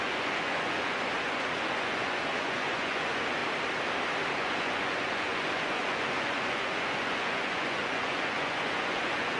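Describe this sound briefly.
Heavy rain falling hard and steadily, a loud even hiss with no breaks.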